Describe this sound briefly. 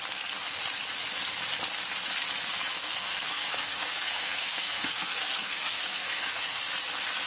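Chicken pieces deep-frying in hot oil in an aluminium pan, sizzling steadily, with a few clinks of a steel spoon stirring.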